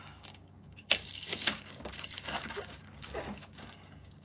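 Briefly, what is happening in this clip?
A cardboard box being opened by hand: runs of sharp crackling clicks and scrapes as the cardboard and packing are pulled and handled.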